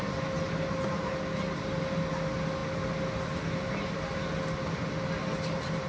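Steady drone of airliner jet engines at taxi power as an Airbus A380 taxis close by, with a constant hum running through it.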